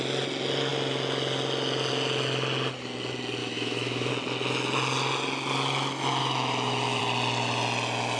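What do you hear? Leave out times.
Antique farm tractor's engine working hard under load while pulling a weight-transfer sled.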